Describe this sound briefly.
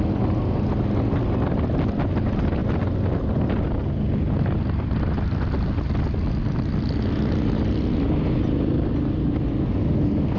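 Motorcycle engine running at road speed.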